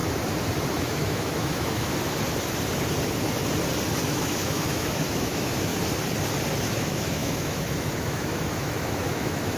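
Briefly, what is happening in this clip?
White water of a small waterfall rushing steadily down a sloping rock slab, heard close up.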